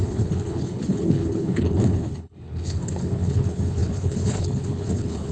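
Car engine and tyre noise heard from inside the cabin while driving, a steady low rumble that cuts out briefly about halfway through.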